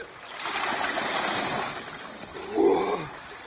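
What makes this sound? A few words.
water splash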